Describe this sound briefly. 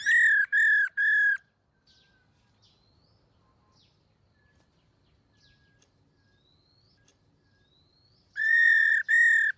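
Black-throated laughingthrush singing.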